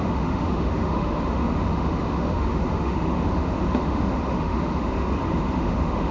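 Steady low outdoor rumble, with one short sharp click about three and a half seconds in.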